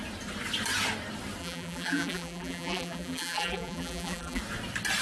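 Apritada stew being stirred in a large cooking pot: a utensil scraping and knocking against the pot at irregular intervals, roughly once a second.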